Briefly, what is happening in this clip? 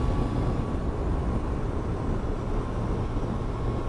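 1999 Suzuki Hayabusa's inline-four engine running at road speed, mixed with heavy wind rush on the helmet microphone.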